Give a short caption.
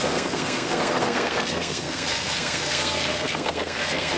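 Union Pacific diesel-hauled freight train passing close by.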